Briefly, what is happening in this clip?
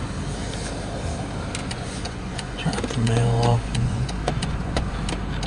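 Car driving, heard from inside the cabin.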